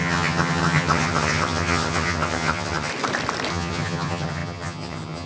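An audience applauding, the clapping dying away gradually.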